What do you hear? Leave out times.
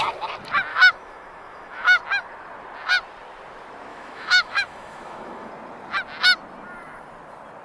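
Geese honking.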